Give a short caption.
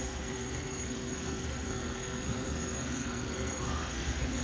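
Doosan Lynx 220G Super CNC gang-tool lathe running a program, its spindle turning at about 2,800 rpm: a steady machine hum under a high-pitched whine.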